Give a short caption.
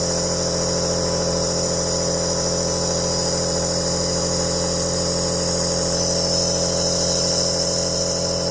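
Medisana IN 500 compressor nebulizer switching on and running steadily: an even motor hum with a hiss of air over it.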